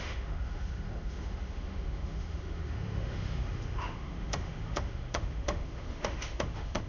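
Meat cleaver chopping cooked stewed duck on a thick wooden chopping block: about eight sharp chops at two to three a second, starting about halfway through, over a steady low background rumble.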